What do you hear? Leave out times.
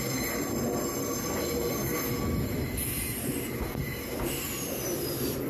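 Nankai 2300 series two-car train pulling into a platform, its wheels squealing in several steady high tones on the tight curve of the mountain line.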